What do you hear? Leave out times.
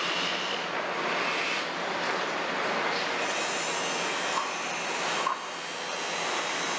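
Kobelco 350 excavator with its Hino six-cylinder diesel running steadily under working load, with hydraulic noise and a couple of short knocks from the bucket and arm.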